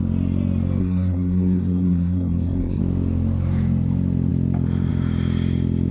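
2021 Kawasaki Ninja ZX-6R's inline-four engine through an M4 carbon slip-on exhaust, running at a steady engine speed with an even, unchanging note.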